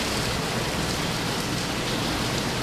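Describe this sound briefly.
Steady rain falling, an even hiss with no letup.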